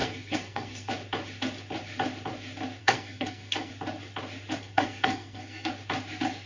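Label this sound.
screwdriver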